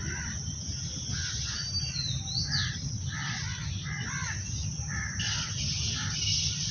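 A chorus of short, harsh bird-like calls, repeating over and over, with a whistled glide about one and a half seconds in and a steady high hiss behind.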